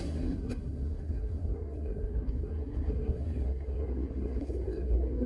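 Steady low engine and road rumble of a car driving, heard from inside the cabin, with a single click about half a second in.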